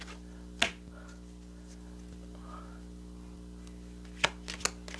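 Tarot cards being handled and shuffled: a single sharp click about a second in, then a quick run of card snaps near the end, over a steady low electrical hum.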